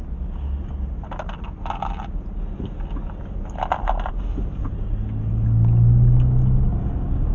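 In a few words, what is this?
car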